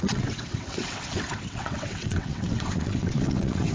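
Wind buffeting the microphone on an open boat: an uneven low rumble that swells near the end, with a single sharp click shortly after the start.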